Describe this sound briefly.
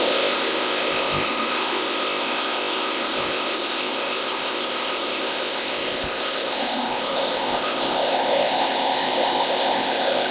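Blower of a DIY fluid-bed coffee roaster running steadily, forcing heated air up through a glass chamber of green coffee beans early in the roast, a constant rush of air with a faint steady whine.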